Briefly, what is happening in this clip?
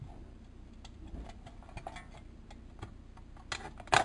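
Thin aluminum soda can crackling and clicking as an X-Acto knife slices around its wall, in two spells of rapid sharp clicks.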